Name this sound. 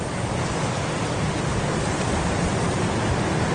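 rain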